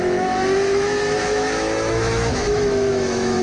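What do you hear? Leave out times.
Late Model stock car's V8 engine heard from inside the cockpit at racing speed.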